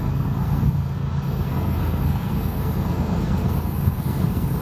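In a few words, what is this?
freight train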